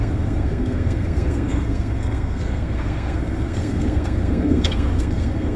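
A few faint metallic clicks from a ratcheting bit driver turning the camshaft retainer plate bolts on a Ford 5.0 engine block, over a steady low rumble.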